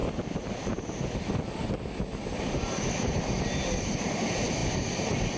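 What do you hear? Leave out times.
Train running on the rails: a steady loud rumble.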